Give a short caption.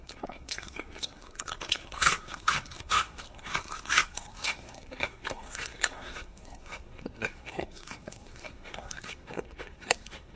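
Close-miked biting and chewing of McDonald's Spicy Chicken McNuggets.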